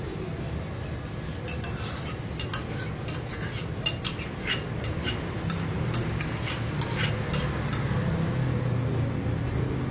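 Metal spoon scraping and clinking against a bowl and a stainless steel pan as tomato sauce is scraped out of the bowl: a run of quick clinks over several seconds, then one louder knock near the end. A steady low hum runs underneath.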